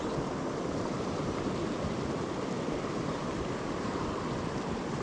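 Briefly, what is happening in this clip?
A mountain river rushing steadily, an even wash of flowing water with no break.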